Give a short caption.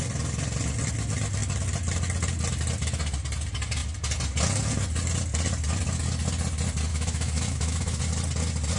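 A drag-race pickup truck's engine idling loudly and steadily.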